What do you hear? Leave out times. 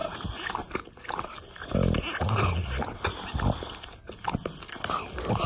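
English bulldog growling low in a few short bursts while tugging on a ball, with its jaws working and clicking on the toy between growls.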